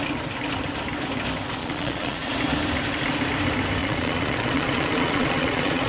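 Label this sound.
truck engine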